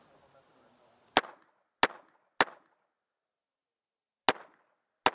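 Five shots from a stainless semi-automatic pistol: three quick shots about half a second apart, then a pause of nearly two seconds and two more shots. Each shot is a sharp crack with a brief echo.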